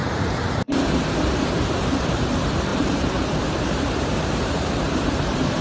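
Fast-flowing floodwater rushing, a steady, even noise, with a brief gap about half a second in where one recording cuts to the next.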